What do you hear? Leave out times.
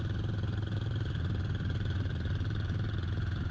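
ATV engine running steadily at a nearly constant pitch, with no marked revving.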